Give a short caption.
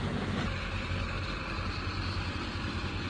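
Tractor engine running steadily under load while pulling a haybine mower-conditioner through standing hay, with the haybine's mechanism adding a steady clatter.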